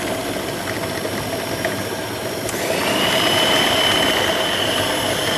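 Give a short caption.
Electric kitchen mixer running steadily, blending sweet potato pulp with yogurt and spices.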